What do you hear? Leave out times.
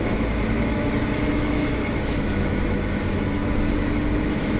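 Mercedes-Benz Citaro Facelift city bus engine running continuously, its pitch rising and settling several times.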